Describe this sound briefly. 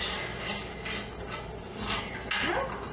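Metal scraping and clinking from a granite-ware water-bath canner as its jar rack and hot jars are handled.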